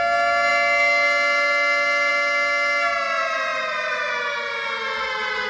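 Air-raid siren played from a smartphone's speaker held up to a microphone: one long wail that holds a steady pitch, then slowly winds down in pitch from about two and a half seconds in.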